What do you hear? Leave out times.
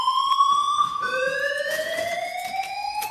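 Fire alarm evacuation tone: two rising whoop sweeps.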